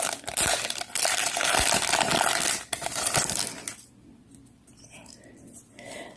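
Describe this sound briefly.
Foil trading-card pack wrapper being torn open and crinkled by hand.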